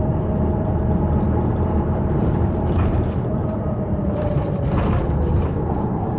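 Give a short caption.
Volvo B9TL double-decker bus under way, heard from the upper deck: the six-cylinder diesel engine and road noise run steadily.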